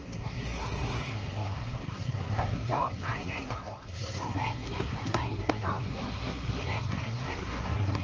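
Open-air market ambience: people talking over a steady low rumble of motor traffic.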